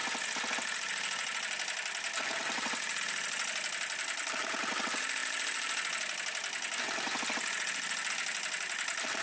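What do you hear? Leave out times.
Enjomor 6cc single-cylinder model hit-and-miss engine running on Zippo lighter fuel. It clatters rapidly.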